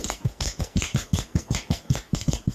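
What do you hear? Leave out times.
Hands tapping rapidly and evenly on a person's scalp and hair in a percussive head massage, a quick steady train of soft taps.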